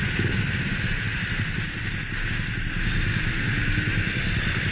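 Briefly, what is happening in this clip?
Yamaha Mio scooter's small engine running while riding at low speed, with road noise.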